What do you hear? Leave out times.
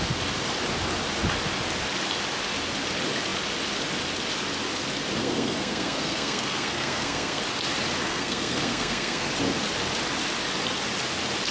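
Torrential rain pouring steadily, with low thunder rumbling at times.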